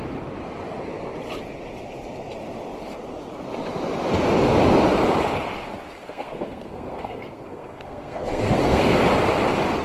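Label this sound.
surf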